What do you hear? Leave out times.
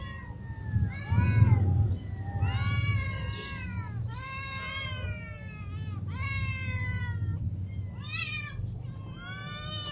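A group of hungry domestic cats, kittens and adults, meowing over and over for food.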